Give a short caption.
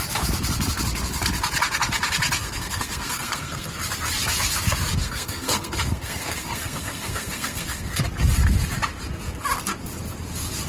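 Scrubber sponge rubbing over the hot tub shell in repeated scratchy strokes, scrubbing off waterline scum with spa filter cleaner. A few dull bumps come in.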